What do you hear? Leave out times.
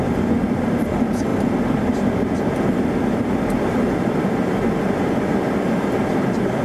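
Steady cabin noise inside an Eclipse 500 very light jet as it taxis, its twin Pratt & Whitney PW610F turbofans at idle: an even, unbroken rumble.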